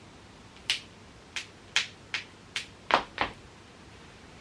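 Knuckles and finger joints cracking: about eight sharp pops at uneven intervals, the loudest pair about three seconds in.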